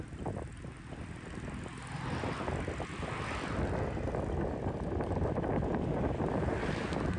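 Wildfire burning in grass and brush close by: a steady rumble full of dense crackling, getting louder about two seconds in.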